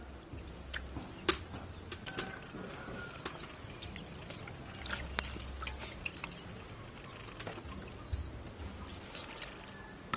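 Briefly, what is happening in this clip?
Hands washing raw pork intestine in a metal basin of water: scattered splashes, drips and wet squelches as the intestine is worked and lifted out of the water.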